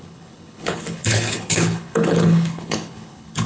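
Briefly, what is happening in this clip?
Workbench handling noises: a run of clicks, knocks and rustles as the soldering iron is put down and the circuit board and its wires are handled.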